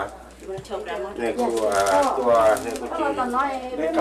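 People talking in a small room: voices only, in a language the transcript does not capture.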